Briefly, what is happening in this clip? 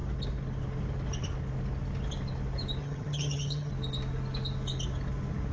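Skid steer's diesel engine running at a steady speed, a constant low drone.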